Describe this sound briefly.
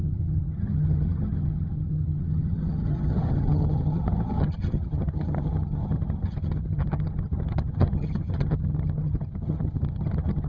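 Car engine revving hard under acceleration, its pitch climbing and dropping at the gear changes. This gives way to a long stretch of loud rushing wind and road noise with many sharp knocks and crackles, heard from the open cabin of a convertible with the top down.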